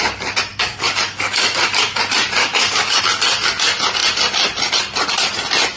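Wooden hand pepper mill grinding peppercorns: a quick, rasping crackle of the grinder, several clicks a second as it is twisted back and forth.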